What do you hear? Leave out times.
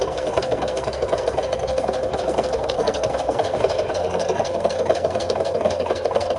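Electric domestic sewing machine stitching steadily through sew-on Velcro hook-and-loop tape and fabric, the needle running at an even rapid pace.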